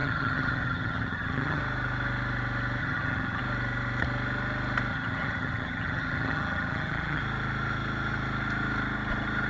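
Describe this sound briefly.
A 4x4 quad's engine running as it is ridden.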